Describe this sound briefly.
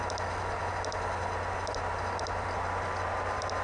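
Computer mouse button clicks, each a quick double click of press and release, about eight of them at irregular intervals, as wires are drawn in a schematic program. Under them runs a steady background hum and hiss.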